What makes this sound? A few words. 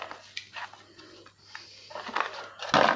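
plastic packaging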